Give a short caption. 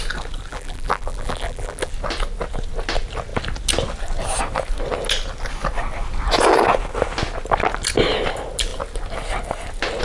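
Close-miked wet chewing and lip smacking of a person eating fufu with slimy okra soup and mackerel by hand, with fingers going into the mouth. Small wet clicks run throughout, with four louder smacks spread through.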